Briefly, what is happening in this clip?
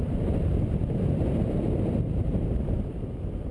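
Airflow buffeting the microphone of a paraglider pilot's camera in flight.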